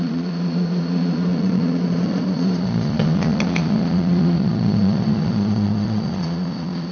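Steady low mechanical hum with a faint high whine over it, broken by a few light clicks a little past the middle and one sharper click near the end.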